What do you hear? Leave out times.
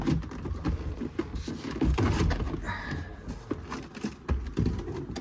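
Alfa Romeo Alfetta's plastic instrument cluster cover being worked loose and pulled off the dashboard by hand: a run of clicks and knocks.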